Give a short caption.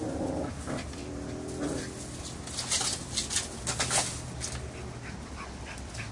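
A Kelpie running about in a burst of play.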